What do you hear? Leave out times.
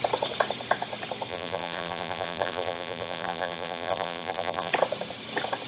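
Wooden treadle spinning wheel running: light, irregular clicking and ticking from its moving parts.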